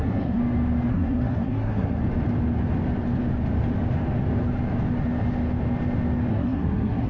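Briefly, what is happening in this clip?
Scania L94UB bus's diesel engine and ZF automatic transmission running steadily under way, heard from inside the passenger saloon.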